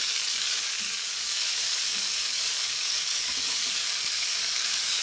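Lamb strips, sliced onions, garlic and rosemary sizzling in hot oil in a nonstick wok, stirred with a wooden spatula. A steady, loud frying hiss, with a few faint knocks of the spatula against the pan.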